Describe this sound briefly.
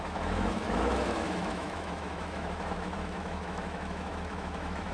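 Diesel engine of a six-wheel-drive trial truck running at low revs under load as the truck crawls over mud mounds.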